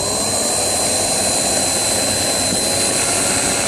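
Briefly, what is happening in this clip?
Small electric drill running in two bursts.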